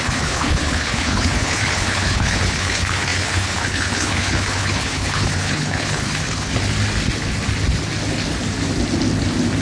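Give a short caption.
Steady light rain falling on wet pavement and puddles, an even hiss, with a low hum underneath.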